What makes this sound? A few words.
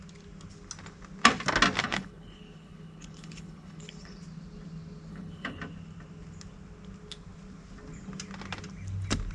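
fishing boat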